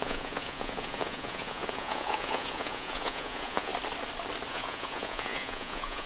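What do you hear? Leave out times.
Steady rain falling.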